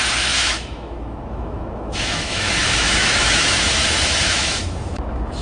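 Red-hot forged steel knife blade being quenched, hissing in two long bursts with a short pause between as the blade is dipped into the quench liquid.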